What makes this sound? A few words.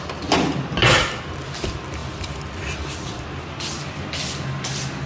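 footsteps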